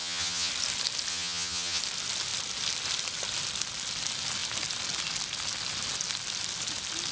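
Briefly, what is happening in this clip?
Flour-coated carp pieces sizzling steadily as they deep-fry in hot oil in a pan.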